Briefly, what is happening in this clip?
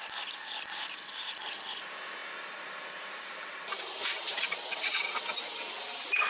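Drilling machine boring holes in aluminium, running steadily with a faint high whine and the tick of falling chips.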